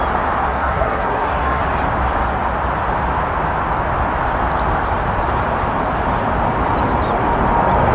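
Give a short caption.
Distant jet engines of a Boeing 787 airliner climbing out, a steady rumble heard from the ground.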